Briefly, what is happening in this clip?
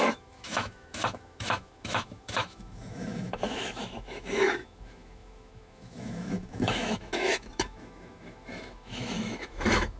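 An orange being twisted by hand on a stainless steel citrus reamer, a rubbing, grinding sound.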